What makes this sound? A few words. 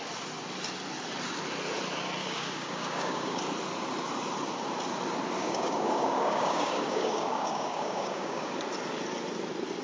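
background noise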